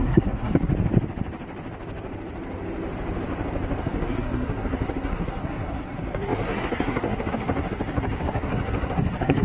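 Tat industrial ceiling fan, with a stamped steel motor and steel blades, running at full high speed. Its blades make a steady, fast, whooshing chop that dips slightly about a second in, then builds back.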